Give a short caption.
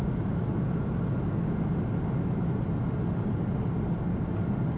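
Steady cabin drone of a Boeing 777-300ER in flight: an even mix of engine and airflow noise heard from inside the cabin.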